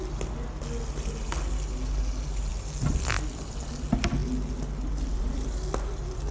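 Scattered light clicks and taps as a hand flicks and handles a plastic fidget spinner, over a low steady hum.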